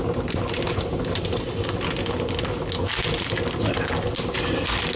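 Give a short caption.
Plastic zipper bag crinkling and rustling as gloved hands press and flatten ground meat inside it.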